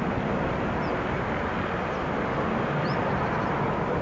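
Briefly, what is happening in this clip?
Airbus A321 jet engines heard as a steady, unbroken rumble, with a few faint high chirps over it.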